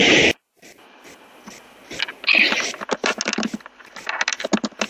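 A half-second burst of hiss that cuts off suddenly, then a run of irregular clicks from typing on a computer keyboard.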